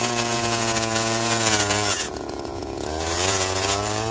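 Small-engine ice auger running under load as its spiral bit bores through lake ice. About two seconds in the engine drops in speed for about a second, then revs back up and runs on.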